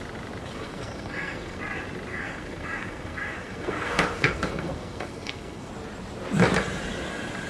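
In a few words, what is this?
bird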